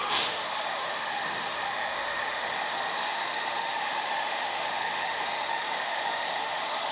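Handheld electric heat gun blowing a steady rush of hot air, heating solder-seal heat-shrink splice connectors so the tubing shrinks and the solder melts into the wire joint.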